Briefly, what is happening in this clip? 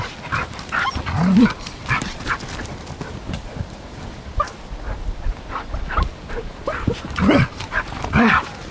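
Samoyed puppies and adult Samoyeds playing.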